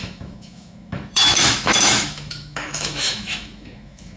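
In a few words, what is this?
metal scraper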